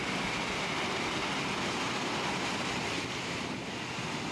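Adelaide Metro 4000-class electric train running express through a station at speed without stopping: a steady loud rush of wheel and air noise as it passes close by.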